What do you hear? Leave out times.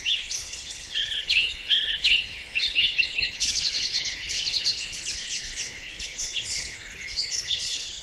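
A chorus of woodland songbirds, many chirps and trills overlapping, over a faint low rumble.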